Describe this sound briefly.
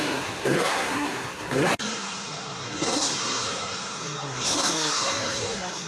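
A 500cc two-stroke motorcycle engine revving hard in rising sweeps.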